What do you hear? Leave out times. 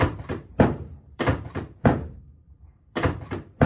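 Chiropractic drop table giving a quick series of about seven sharp thunks as its raised padded sections drop under the chiropractor's thrusts on the patient's back, each thunk dying away quickly.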